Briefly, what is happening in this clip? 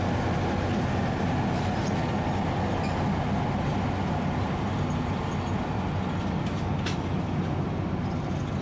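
Diesel-hauled passenger train rolling slowly past: a steady low engine hum from the EMD F7A locomotive under the rumble and clatter of bi-level coaches' wheels on the rails.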